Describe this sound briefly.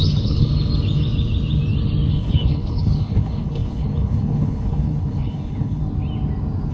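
Birdsong ambience: small birds giving repeated short chirps and quick trills over a steady low hum and sustained tones, slowly fading.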